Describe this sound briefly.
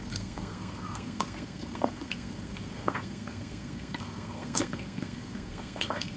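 Close-miked eating: chewing and mouth clicks as a man eats spoonfuls of food, with light clicks of a plastic spoon against a plastic bowl. The small sharp clicks come irregularly throughout.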